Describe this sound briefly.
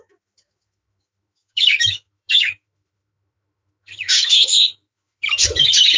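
Budgerigars chirping in short separate calls with pauses between.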